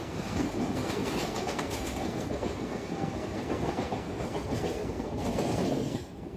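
A passenger train's coaches rushing past close alongside, their wheels clattering over the rail joints in quick clicks. The rush cuts off about six seconds in, leaving the quieter, steadier running of the train the sound is heard from, with a faint steady hum.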